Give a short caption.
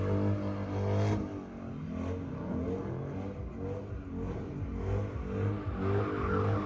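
Dodge Challenger and Dodge Charger engines revving up and down in quick waves while spinning donuts, tyres squealing and skidding on asphalt.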